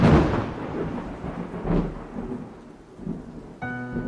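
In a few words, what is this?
thunder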